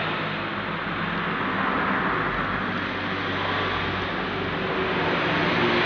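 A motor engine running steadily under a broad hiss, its hum shifting and rising slightly near the end. It is not the dismantled scooter engine in view.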